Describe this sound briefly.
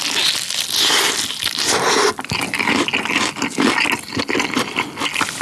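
Close-miked crunching and chewing of crispy fried chicken coated in garlic breadcrumb flakes, with sharp crackling bites that come again and again.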